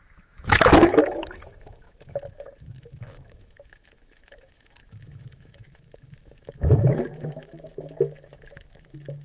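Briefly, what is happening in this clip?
Underwater sound picked up by a spearfisher's camera.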